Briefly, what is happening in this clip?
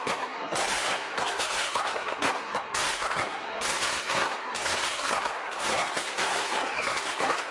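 Fireworks going off in a dense, rapid string of sharp cracks and pops, with no pause.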